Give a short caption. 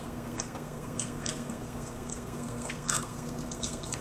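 Close-miked mouth sounds of eating fried chicken wings: biting and chewing, with scattered small wet clicks and crunches, over a faint steady hum.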